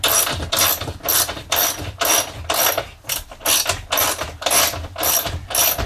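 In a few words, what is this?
ratchet wrench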